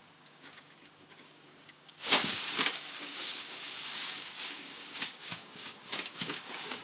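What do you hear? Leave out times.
Thin plastic bag crinkling and rustling in irregular bursts as a cat shifts and paws inside it.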